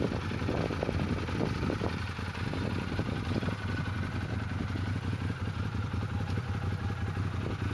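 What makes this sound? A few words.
UTV engine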